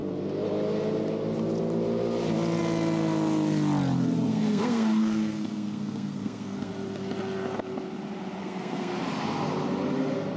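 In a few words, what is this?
vehicle engine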